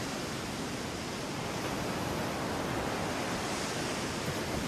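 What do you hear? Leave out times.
Steady rush of ocean surf on a beach, an even hiss with no breaks.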